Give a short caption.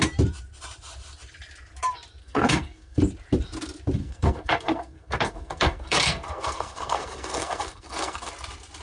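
Irregular knocks, clinks and handling noises of cups and containers being set down and moved on a wooden counter.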